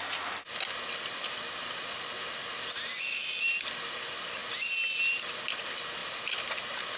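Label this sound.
cordless drill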